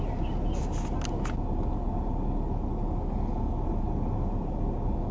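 Steady low rumble of a vehicle's engine running, with a few faint clicks about half a second in.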